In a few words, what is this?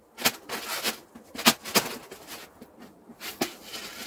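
snow shovel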